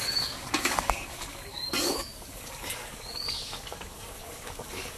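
A long metal spatula knocking and scraping in an iron wok of cooking curry, a few separate clatters. Behind it, short rising bird chirps repeat about every second or two.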